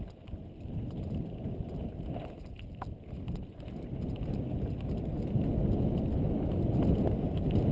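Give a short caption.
Mountain bike descending a dirt trail at speed, heard on a helmet-mounted camera.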